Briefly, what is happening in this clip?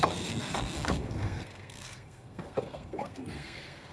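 Wind and water noise aboard a small open fishing boat.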